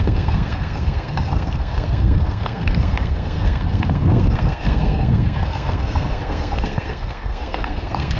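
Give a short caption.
Moots Mooto-X RSL mountain bike descending a dirt singletrack: wind buffeting the helmet or chest camera's microphone, tyres rolling over dirt and leaves, and the bike rattling and clicking over bumps.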